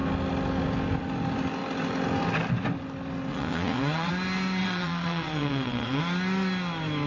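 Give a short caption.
Skid-steer loader's diesel engine working, its pitch dipping and recovering again and again as the machine is loaded.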